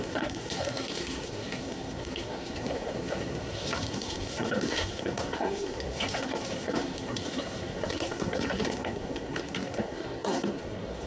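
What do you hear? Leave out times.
Snakehead murrel (viral) fish slices sizzling in oil on a tawa, with repeated clinks and scrapes as the fried slices are lifted off the pan onto a steel plate.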